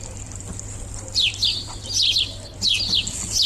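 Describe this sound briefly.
A small bird chirping over and over.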